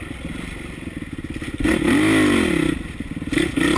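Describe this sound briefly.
Dirt bike engine revving up and down over rough singletrack, the revs climbing and falling as the throttle is worked.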